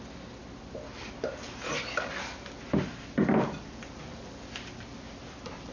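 Kitchen clatter: a few light clicks and scrapes, then a sharp knock and a louder clatter about three seconds in, as the batter bowl and utensils are handled and set down beside the griddle.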